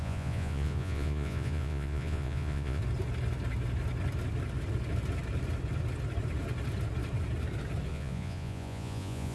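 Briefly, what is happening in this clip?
Sesame threshing harvester running steadily, with engine and threshing machinery noise.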